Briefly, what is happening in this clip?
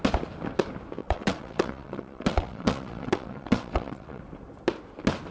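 Fireworks display.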